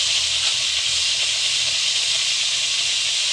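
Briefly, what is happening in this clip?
Diced jackfruit and potato sizzling in oil in a metal kadai while a spatula stirs and scrapes against the pan.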